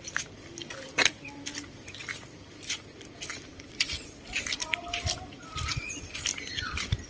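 Soft scattered clicks and rustles of handling close to the microphone as two baby monkeys shift and cling on a man's arm, with a few faint short squeaks about four and a half to six and a half seconds in.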